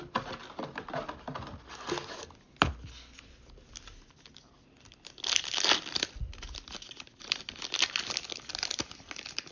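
Shiny foil wrapper of a 2020 Panini Prizm football card pack being torn open and crinkled by hand. A loud tear comes about five and a half seconds in, with rustling of the wrapper and cards after it.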